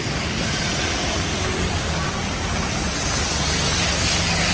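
Steady rainy city street noise: road traffic with a low engine rumble and a constant hiss of rain and wet tyres.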